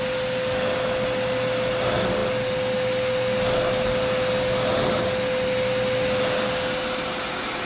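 AlterG treadmill's air-bladder blower running steadily with a constant whine, pushing air while the inflated bag is being overpressured. The sound swells slightly in the middle and eases a little near the end.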